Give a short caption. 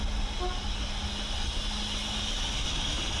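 Railway engines standing at a station.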